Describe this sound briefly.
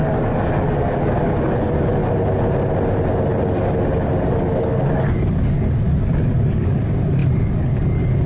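Quest Kodiak's single turboprop engine and propeller running steadily, heard inside the cockpit during landing and rollout, with a faint high turbine whine that slowly drops in pitch.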